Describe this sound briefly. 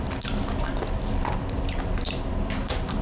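A person chewing a mouthful of baked mooncake, with scattered small, soft clicks of the mouth and teeth.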